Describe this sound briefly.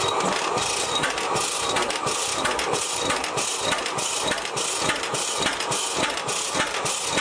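1905 Reid 15-horsepower hot-tube two-cycle oilfield engine running steadily, with an even beat of exhaust strokes.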